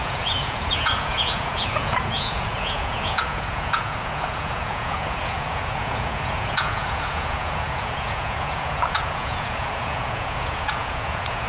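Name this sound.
turkey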